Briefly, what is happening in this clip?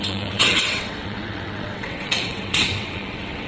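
Irregular metal clinks and knocks from a metal ring workpiece being handled in a laser welding machine's clamping fixture, over a steady low machine hum.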